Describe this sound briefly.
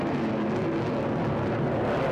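An F-16 Fighting Falcon fighter jet flying past overhead, its single jet engine loud and steady.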